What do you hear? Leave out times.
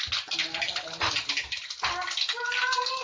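Steel pots, lids and spoons clink and knock on a kitchen counter and stove.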